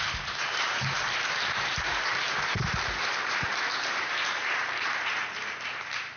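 Audience applauding, starting just after a talk ends and fading out near the end, with a low thump about two and a half seconds in.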